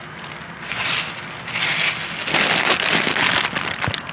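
Thin clear plastic crinkling and crackling as it is handled with gloved hands, faint at first and busier and louder from about two and a half seconds in.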